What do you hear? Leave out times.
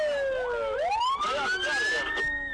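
Police car siren wailing.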